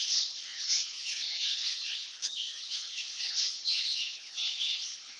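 Rice-flour and coconut-milk murukku deep-frying in hot oil: a steady, crackling sizzle that swells and eases about once a second. The sizzle means the murukku is still cooking; it is done once the sizzling dies down.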